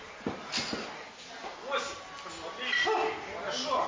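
Indistinct voices in a gym: short, broken vocal sounds, the loudest about three seconds in.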